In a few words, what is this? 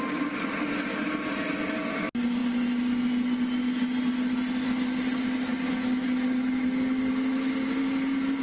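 toy motor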